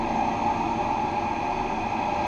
Maribor, Slovenia - one square meter: parking lot guardrail
a more recently built guardrail, separating the actively used parking lot from the abandoned riverside space and stairs. recorded with contact microphones. all recordings on this spot were made within a few square meters' radius.